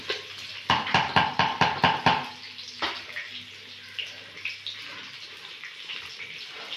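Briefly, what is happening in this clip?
A ladle stirring and beating soft cooked dal in the pressure cooker pot, with wet sloshing.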